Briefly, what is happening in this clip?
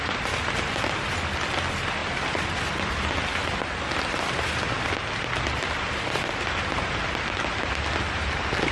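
Heavy rain falling, a steady hiss dotted with many sharp, separate drop hits.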